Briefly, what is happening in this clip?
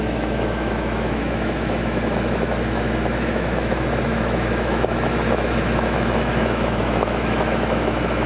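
RK 55 compact tractor's turbo diesel engine running steadily as the tractor drives over a gravel driveway pulling a land plane.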